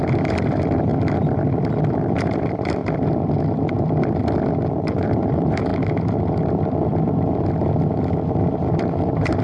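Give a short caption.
Steady rush of wind over a bicycle-mounted camera's microphone, mixed with tyre noise on asphalt, with scattered small ticks and rattles from the ride.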